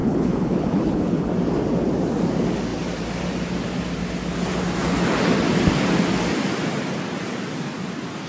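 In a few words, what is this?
rushing noise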